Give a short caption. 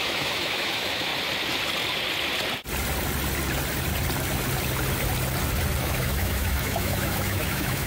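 Small forest stream running steadily, an even water noise.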